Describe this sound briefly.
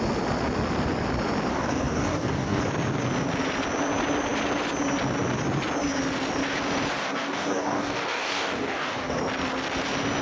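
Quadcopter's Sunnysky 2212 1400Kv brushless motors spinning 8x4.5 props in flight, a steady hum with a high whine above it and a rushing hiss of air.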